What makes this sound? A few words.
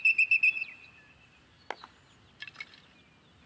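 whistle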